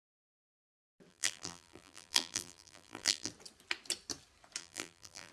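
A large mass of wet clear glue slime being pressed and kneaded by hand in a steel bowl, giving irregular sticky clicks, pops and squelches several times a second. The sounds begin about half a second in, after dead silence.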